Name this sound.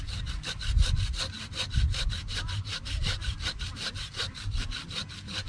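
saw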